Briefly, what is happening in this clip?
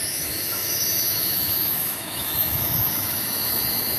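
Small quadcopter drone's propellers whirring steadily as it hovers, with wind gusting on the microphone in low rumbles now and then.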